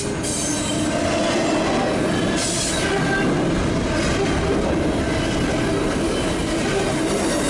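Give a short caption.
Union Pacific intermodal train's double-stack container cars rolling past: a steady rumble and clatter of steel wheels on the rails, with high-pitched wheel squeals a few times.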